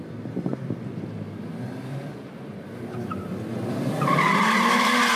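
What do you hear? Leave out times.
BMW E36 coupe drifting: its engine revs harder as the car approaches.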